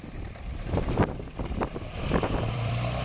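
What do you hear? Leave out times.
Wind buffets the microphone over the low rumble of a grain train's hopper cars as they roll away.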